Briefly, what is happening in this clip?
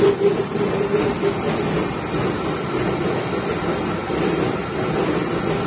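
Mini rubber-roller rice mill running steadily under load, milling paddy into white rice, a constant mechanical hum with a dense rushing noise over it.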